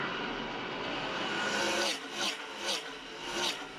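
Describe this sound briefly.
NASCAR K&N Pro Series West V8 stock cars racing past at speed, one after another in quick succession, each pass a brief loud swell. The passes come in groups, and between them the engines of the field carry on across the oval.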